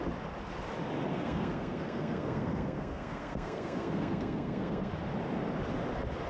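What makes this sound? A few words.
river rapids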